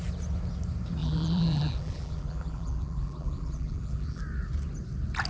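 A harsh, caw-like bird call about half a second in, then near the end a brief splash as a hand dips into shallow pond water.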